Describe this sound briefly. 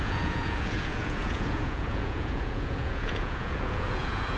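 Fiido Q1 electric scooter's brushless hub motor whining steadily at about 35 km/h, its pitch drifting slightly with speed, under heavy wind rumble on the microphone.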